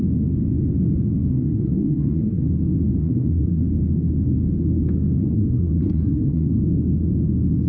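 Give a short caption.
Jet airliner cabin noise in cruise: a steady low rumble of engines and rushing air heard from a window seat.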